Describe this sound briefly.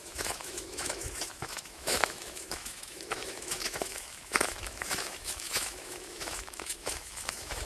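Footsteps of a hiker and a leashed dog walking along a dirt forest trail covered with leaf litter: an irregular, continuous run of steps with sharp clicks and crackles through it.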